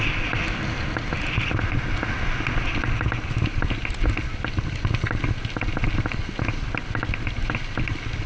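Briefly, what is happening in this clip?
Mountain bike rolling fast over a gravel and dirt track: a steady rush of tyre and wind noise with frequent rattles and knocks from the bike over bumps.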